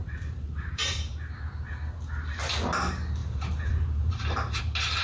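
Wrench work on a truck's front sway bar mounting bolts: a few short metal clanks and scrapes, the loudest about two and a half seconds in, over a steady low hum.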